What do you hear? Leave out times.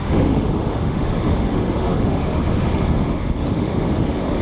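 Wind buffeting the microphone of a camera on a moving motorbike, over the noise of the bike and road.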